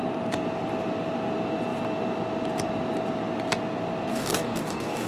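Paper-stock trading cards being handled and dealt onto piles: a few sharp clicks of card on card and short rustles of sliding cards in the second half, over a steady background hum with a thin constant whine.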